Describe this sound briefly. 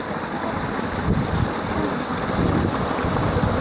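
Water of a rocky cascade fountain rushing and splashing over stones, growing steadily louder.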